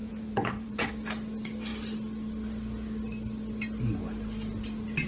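A few short, sharp taps and clicks of kitchen utensils: a knife on a wooden chopping board, then a utensil against a small glass bowl near the end. A steady low hum runs underneath.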